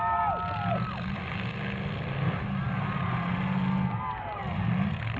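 Demolition derby cars' engines running at high revs, with the pitch rising and falling about a second in and again around four seconds in as the cars push and maneuver.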